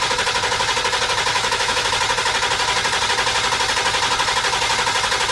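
Ford F-250's 7.3 Powerstroke V8 diesel cranking on the starter in a fast, even rhythm without catching, fading near the end. The engine is not building enough high-pressure oil to fire the injectors, topping out around 210 PSI, which the owner takes for a massive leak somewhere in the oiling system.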